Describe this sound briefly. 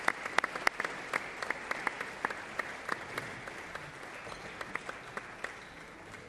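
Audience applauding, with many sharp individual claps standing out.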